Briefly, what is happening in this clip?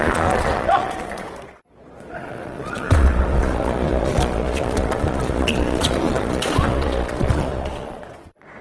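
Table tennis ball ticking sharply off the bats and the table during a rally, the hits coming in quick, uneven succession over a background of voices in a large hall.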